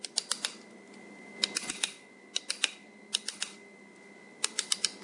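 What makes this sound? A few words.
mallet and chisel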